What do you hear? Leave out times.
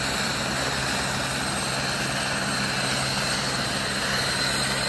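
Airbus AS355N twin-engine helicopter running on the ground with its main rotor turning: a steady turbine whine over a low hum, growing slowly louder.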